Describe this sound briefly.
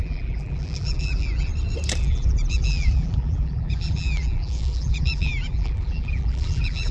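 Birds chirping repeatedly over a steady low rumble.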